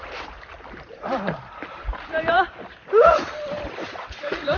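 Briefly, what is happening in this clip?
Lake water splashing and lapping, with the splashes of people wading and swimming.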